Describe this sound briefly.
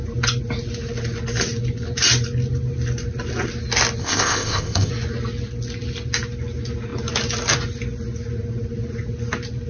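Close-up mukbang eating sounds: biting into and chewing corn on the cob.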